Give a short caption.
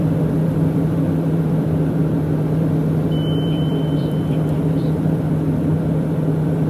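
Steady drone of a turboprop airliner's engines and propellers heard from inside the cabin, with a strong steady low propeller hum, as the plane descends on approach to land.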